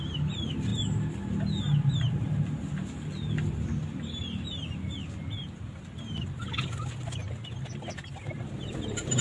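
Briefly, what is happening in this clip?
Fowl clucking, with many short, high, falling chirps over a steady low hum.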